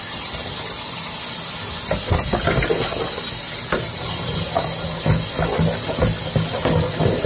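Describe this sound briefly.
Dishes being washed by hand in a soapy plastic dishpan in a stainless steel sink, over a steady hiss.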